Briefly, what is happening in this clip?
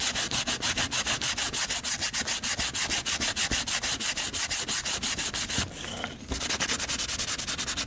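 Sandpaper rubbed by hand over a hard plastic Nerf blaster shell part in rapid back-and-forth scratchy strokes, stopping briefly a few times.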